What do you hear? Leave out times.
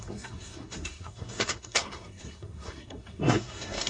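Hands working a serpentine belt and spring-loaded belt tensioner in an engine bay: faint scattered clicks, taps and rubbing.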